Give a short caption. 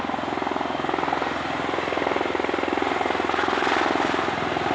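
V-22 Osprey tiltrotor coming in to land, its proprotors and engines making a loud, steady roar. The roar grows gradually louder as the aircraft descends.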